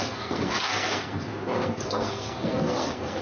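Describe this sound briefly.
Irregular knocks, bumps and clatter of a person moving about and handling things.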